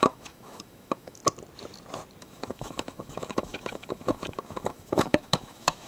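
Small screws being undone from a plastic model-locomotive base with a screwdriver: irregular light clicks and scrapes of metal on plastic, with the base being handled.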